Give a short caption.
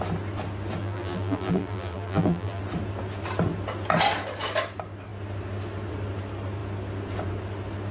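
Knife chopping vegetables on a wooden cutting board.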